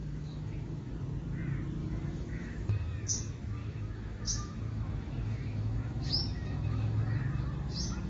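A bird chirping: four short, sharp calls, each sliding down in pitch, spaced one to two seconds apart over a faint low hum.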